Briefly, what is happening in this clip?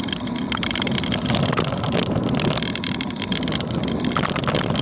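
Continuous rumble and rattle of a bicycle rolling slowly over a concrete street, with small knocks throughout.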